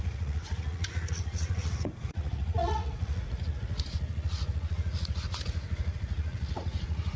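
A motor vehicle engine running steadily with a low, fast-pulsing rumble, over scattered clicks and scrapes of a knife cutting through a large fish.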